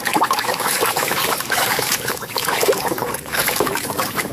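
Muddy water sloshing and splashing in a plastic tub as a hand scrubs a plastic toy cow under the surface, in small irregular splashes.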